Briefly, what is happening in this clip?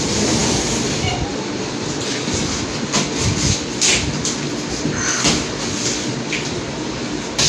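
A large cardboard appliance carton being cut and torn open by hand, with packing tape and cardboard scraping and rustling. Several sharp cracks of cardboard or tape are spread through it.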